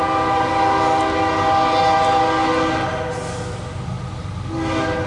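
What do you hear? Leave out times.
Diesel freight locomotive's multi-chime air horn blowing as the train approaches.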